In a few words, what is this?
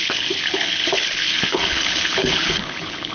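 frying food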